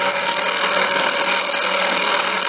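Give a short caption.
AC TIG welding arc on thin aluminium plate: a steady buzz with a couple of constant tones over an even hiss while a weld bead is run.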